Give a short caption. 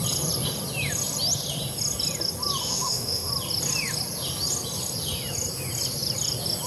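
Outdoor insect chorus.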